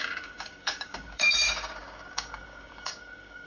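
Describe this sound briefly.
Metal case parts of a PreSonus TubePre V2 preamp clinking and clattering as they are handled and pushed back together.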